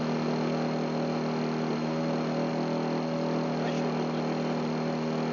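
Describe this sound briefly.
Small glow-type model-airplane engine of a Lanzo Record Breaker starting.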